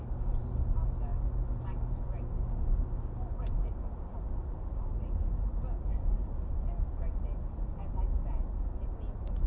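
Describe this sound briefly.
Car road and engine noise heard inside the cabin through a dashcam's microphone while driving at steady speed: a continuous low rumble.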